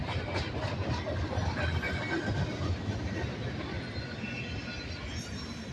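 Double-stack intermodal freight train's well cars rolling past: a steady rumble of steel wheels on rail with clattering knocks and faint high wheel squeals now and then.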